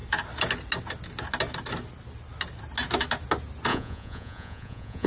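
Irregular metallic clicks and clacks from a floor jack being worked under the suspension to push a new lower control arm up into place, with one loud knock near the end.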